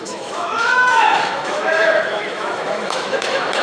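A voice calling out across an indoor hall, its pitch gliding, followed from about three seconds in by a quick run of sharp smacks, about three a second.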